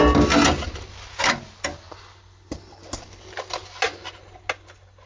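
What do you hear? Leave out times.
Metal hand tools clinking and rattling at the starter's positive terminal nut.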